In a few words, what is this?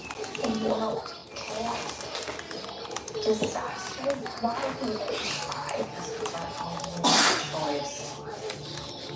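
voices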